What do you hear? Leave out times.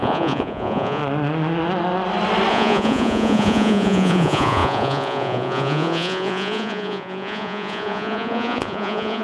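Citroën DS3 WRC's 1.6-litre turbocharged four-cylinder rally engine at full race pace: it revs hard up through the gears, drops off for each corner and climbs again, over and over, with sharp pops in between. The tyres squeal as the car slides through the corners.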